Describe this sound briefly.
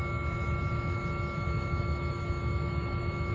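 Cabin noise of an AgustaWestland AW139 twin-turbine helicopter in cruise flight. It is a loud, steady low rumble with several constant high whining tones over it, unchanging throughout.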